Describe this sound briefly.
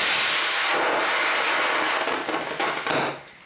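Small black-powder model rocket motor firing in a static test.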